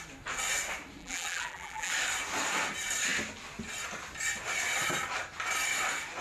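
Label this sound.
hammer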